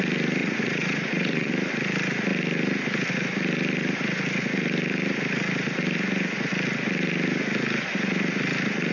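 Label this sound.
cat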